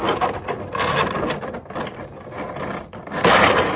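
Plastic toy packaging and tape being handled and pulled apart, an uneven rustling and scraping, with a short, louder rip or crinkle near the end.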